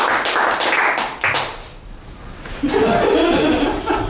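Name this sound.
audience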